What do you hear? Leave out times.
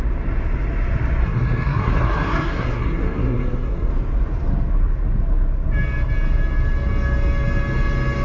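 Steady road and engine rumble of a vehicle driving.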